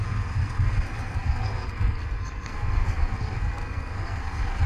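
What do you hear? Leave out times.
Rental go-kart engine heard from the driver's seat at racing speed, its pitch repeatedly climbing as the throttle opens and dropping back as he lifts for the corners, over a heavy low rumble.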